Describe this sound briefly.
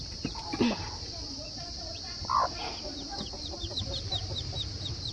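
Domestic chicks peeping rapidly and continuously while a hen clucks low now and then, over a steady high hiss.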